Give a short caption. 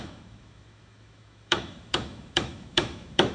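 Hammer nailing a wooden board-and-batten siding board: three blows, a short pause.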